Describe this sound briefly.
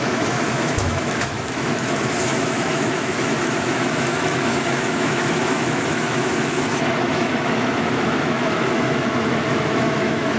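Pork pieces sizzling in hot oil and sauce, a steady hiss broken by occasional sharp clicks of a utensil against the pan.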